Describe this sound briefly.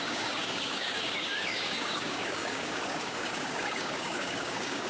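Stream flowing with a steady babble, with birds chirping now and then above it in short scattered calls.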